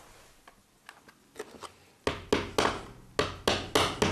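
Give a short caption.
Claw hammer tapping 3D-printed plastic Coanda wedge strips on an OSB board.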